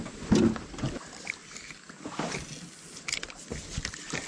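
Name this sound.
boat cooler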